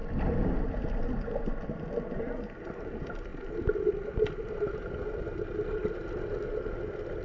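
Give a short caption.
Underwater sound through an action camera: muffled water noise with the steady hum of a boat motor carried through the water, and a few short knocks.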